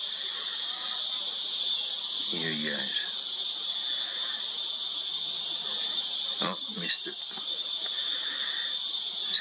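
A steady, high-pitched insect chorus droning without a break, with short snatches of voices a couple of times.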